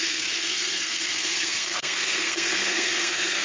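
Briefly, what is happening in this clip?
Faucet running a steady stream of water into a stainless steel sink basin, splashing on the metal and running down the drain.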